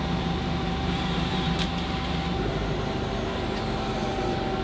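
Steady mechanical hum of machine-shop equipment with a constant tone running through it; the lower part of the hum changes about halfway through, and there is one faint click near the middle.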